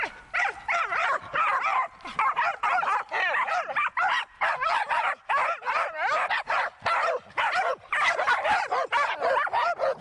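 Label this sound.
dog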